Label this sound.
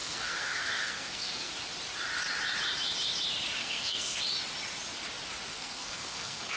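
birds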